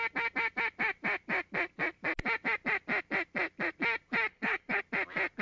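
A long run of quick, evenly spaced duck quacks, about five a second, each one falling in pitch.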